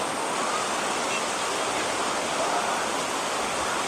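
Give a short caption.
Shallow rocky river rushing through rapids and over boulders: a loud, steady rush of water.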